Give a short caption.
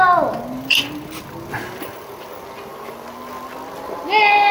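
A young child shouting and squealing in a high voice several times. Under the calls, a faint whine rises in pitch as the RadMini Step-Thru e-bike's hub motor pulls away.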